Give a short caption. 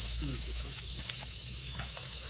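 Night insects, crickets, trilling steadily.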